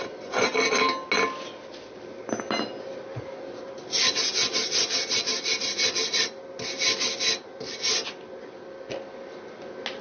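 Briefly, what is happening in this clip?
Steel wire brush scrubbing slag and spatter off a stick-weld bead on rusty iron plate, in four spells of quick scraping strokes, with a few single sharp taps between them.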